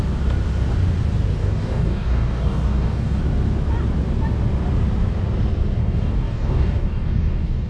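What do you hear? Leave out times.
Wind buffeting the microphone over the steady rumble of a vehicle moving along a road.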